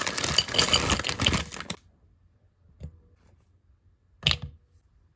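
Chunks of chocolate tipped from a packet clattering into a glass bowl for about two seconds, then stopping suddenly. A light knock and, about a second and a half later, a sharper knock on the glass bowl follow, each leaving a short ring.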